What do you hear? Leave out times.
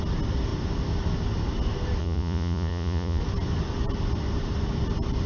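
Steady rush of cabin air-conditioning in a Boeing 777-300ER with its engines not yet started, under a constant mid-pitched hum.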